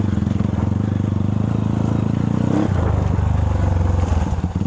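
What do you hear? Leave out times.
Dirt bike engine running as the bike rides along a rough trail, its note shifting several times with the throttle.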